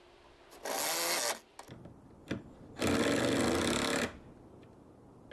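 Ryobi cordless driver running in two short bursts on the screws of a gate's bottom hinge, the second burst longer, with a click or two between them.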